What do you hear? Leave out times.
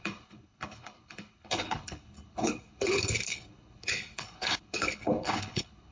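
Clicks and knocks of tongs, a plastic tub and a blender jar as melon chunks are loaded.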